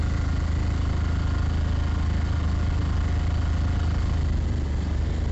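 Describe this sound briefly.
Vehicle engine heard from inside the cab while driving, a loud steady running hum with a low drone and a set of steady tones.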